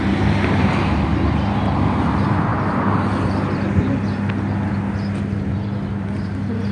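Case 570ST backhoe loader's diesel engine idling with a steady low hum, under a rushing noise that fades away by about halfway through.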